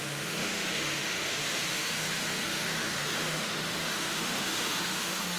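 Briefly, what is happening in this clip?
Modified-class pulling tractor with supercharged engines running flat out and steady as it drags the weight-transfer sled down the track.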